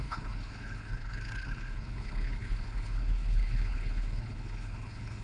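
Can-Am ATV engine running at low revs, steady, getting a little louder in the middle.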